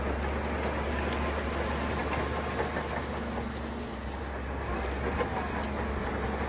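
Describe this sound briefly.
Shantui crawler bulldozer's diesel engine running steadily under load, with clanking steel tracks and scattered knocks of stone.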